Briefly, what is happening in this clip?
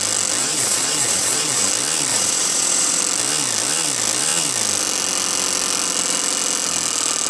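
Toyan FS-S100 four-stroke nitro glow engine running fast on a bench stand while its carburettor is adjusted. Its pitch repeatedly wobbles up and down in spells.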